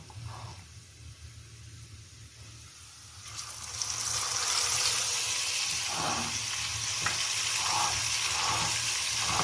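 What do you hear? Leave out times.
Marinated beef being added to hot oil with fried onions and whole spices.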